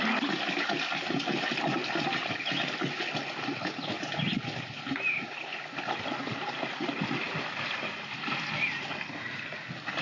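Liquid biogas digester effluent pouring out of a bucket through a corrugated plastic hose and splattering into another bucket. The flow grows gradually quieter as the pour goes on.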